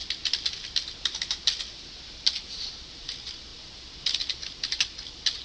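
Typing on a computer keyboard: a quick run of keystrokes, a few scattered ones in the middle, then another quick run near the end.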